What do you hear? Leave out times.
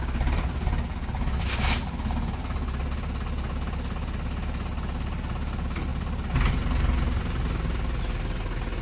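Sonalika 750 DI RX tractor's diesel engine running steadily.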